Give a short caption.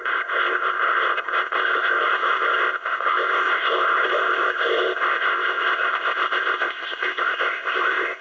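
Audioline 27 MHz CB radio's speaker giving out a steady wash of splatter and noise on channel after channel as the channel knob is turned, the sound dipping briefly several times at the changes. The splatter on every channel is the sign of crowded band conditions, with stations bleeding over onto neighbouring channels.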